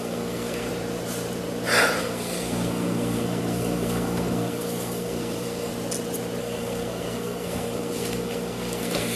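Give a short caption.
A person quietly chewing a mouthful of toast over a steady low electrical hum.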